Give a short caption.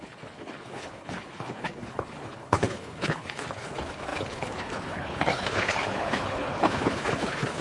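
Indistinct overlapping voices and commotion that start very quiet and grow steadily louder.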